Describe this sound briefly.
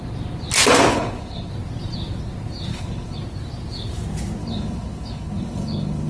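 Slingbow rifle firing an arrow.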